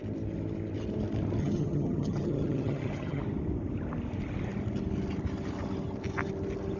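A steady low engine drone, with wind on the microphone and a few faint clicks.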